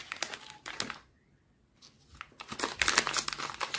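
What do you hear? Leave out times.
Paper wrapper of a bar of soap being crinkled and torn open by hand: three spells of crackling rustle with short pauses between.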